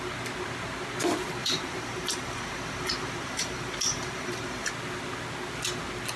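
Close-miked mouth sounds of eating fried chicken wings: scattered wet lip smacks and tongue clicks as wings are chewed and fingers licked, about eight sharp clicks, the loudest about a second in.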